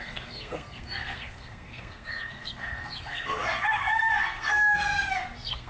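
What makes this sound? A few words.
rooster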